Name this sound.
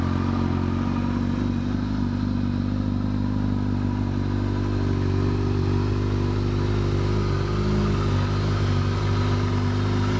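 motorcycle engine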